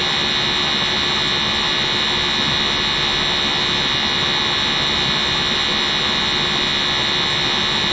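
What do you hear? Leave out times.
Steady electrical hum and hiss with a high, unchanging whine, holding level throughout with no distinct events.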